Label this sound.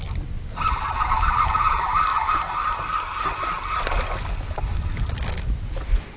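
fishing reel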